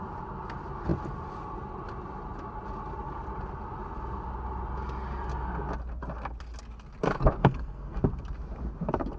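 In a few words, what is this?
car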